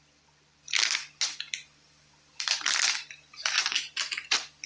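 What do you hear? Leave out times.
Clear plastic packaging of a bag of disposable razors crinkling in short irregular bursts as it is handled.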